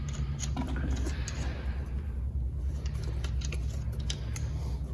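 Irregular light clicks and small scrapes as a metal propeller hub dome is seated and its dome nut hand-tightened, over a steady low hum.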